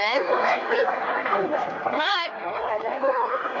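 People's voices talking over one another, with crowd chatter around them.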